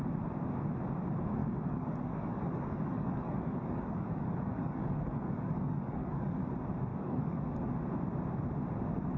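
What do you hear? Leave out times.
Steady road noise of a car driving through a road tunnel, heard from inside the car: an even low rumble of tyres and engine that holds the same level throughout.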